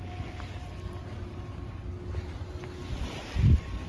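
Wind buffeting the microphone with a steady low rumble, and one brief, much louder low thump near the end.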